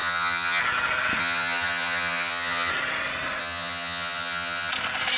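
A Dremel rotary tool with a drill bit runs with a steady high whine while drilling through a shovel handle for a rivet. About five seconds in the sound turns louder and harsher as the bit bites in under load.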